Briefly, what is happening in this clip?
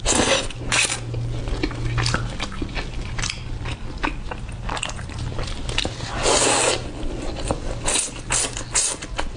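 Close-miked eating of black pepper spaghetti with chopsticks: repeated slurps of noodle strands and wet chewing mouth sounds, with a few longer slurps.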